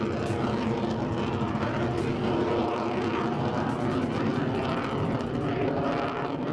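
Aircraft engine noise, a loud steady drone that holds without a break.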